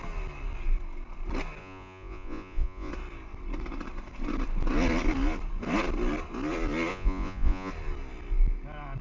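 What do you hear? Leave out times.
Two-stroke dirt bike engine revving up and falling back again and again as the rider blips the throttle over rocky single track, with knocks and clatter from rocks and the chassis.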